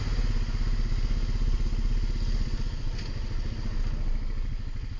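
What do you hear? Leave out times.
Honda ATV's single-cylinder four-stroke engine running under way over sand and gravel.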